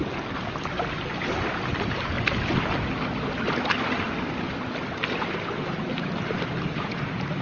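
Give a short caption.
Distant Air Tractor AT-802 Fire Boss turboprop droning steadily as the floatplane approaches head-on, mixed with wind noise on the microphone.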